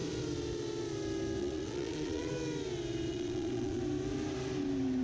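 The motors and propellers of a 7-inch FPV quadcopter (Brotherhobby Avenger 2806.5 1300kv motors) whining, heard from its onboard GoPro. Several close pitches rise and fall together with the throttle, over a steady rush of air. The pitch dips about five seconds in, then climbs again.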